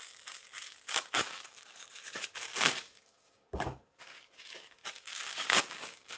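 Packaging crinkling and rustling, with some tearing, in irregular bursts as pit rags are unwrapped and pulled out of a shipping box; a brief lull about three seconds in.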